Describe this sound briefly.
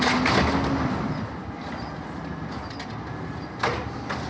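Peterbilt 320 garbage truck with an Amrep HX-450 automated side-loader working the curb. The diesel engine revs up several times with a rising hydraulic whine as the arm cycles, and sharp bangs and clanks come from carts being gripped, dumped and set down.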